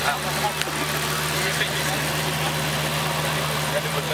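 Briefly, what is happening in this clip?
Lamborghini Gallardo's V10 engine idling steadily, with an even, unchanging note throughout.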